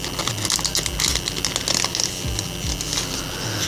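Foil booster pack wrapper crinkling and tearing as it is pulled open and the cards are slid out: a string of small crackles, thickest in the first half.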